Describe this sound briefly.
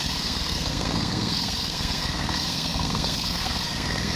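Engine-driven table circular saw ripping coconut-wood beams lengthwise, a steady high-pitched cutting noise over the running engine.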